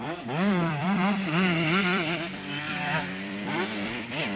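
KTM 144 SX single-cylinder two-stroke motocross bike running under throttle, its pitch rising and falling quickly over the first couple of seconds, then holding steadier.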